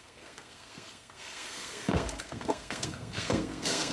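Soft footsteps and shuffling thumps of a person walking across a room, after more than a second of near silence. A few irregular knocks start about two seconds in.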